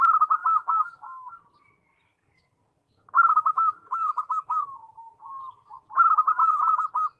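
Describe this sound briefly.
Zebra dove (perkutut) cooing.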